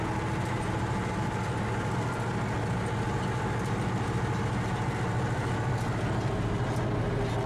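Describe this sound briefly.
Engine running steadily, heard from inside a moving vehicle's cab.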